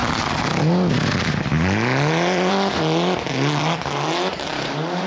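Mitsubishi Lancer Evolution rally car's turbocharged four-cylinder engine at full throttle while the car slides on snow, its note climbing and dropping several times with throttle lifts and gear changes.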